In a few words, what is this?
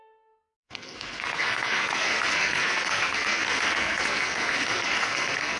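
applause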